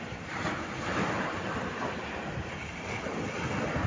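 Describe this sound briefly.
Small sea waves breaking and washing up a dark sand beach, a steady rush of surf that swells and ebbs, with wind rumbling on the microphone.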